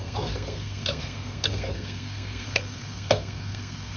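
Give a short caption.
Pork belly slices, pineapple and vegetables sizzling in a hot wok while a metal spatula stirs and tosses them.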